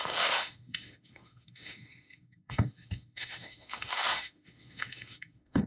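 Handling noise as a baitcasting reel is unwrapped: two bursts of rustling and crinkling from its wrapping and cover, and several light knocks and clicks as the reel is turned in the hands.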